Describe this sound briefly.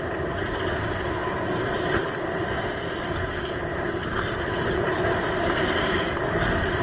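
Steady rushing noise of skiing downhill.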